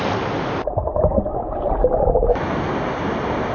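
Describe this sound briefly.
Rushing water from a river or waterfall, a steady even rush.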